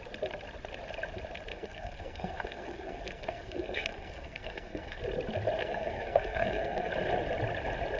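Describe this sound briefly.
Underwater sound heard through a camera's waterproof housing.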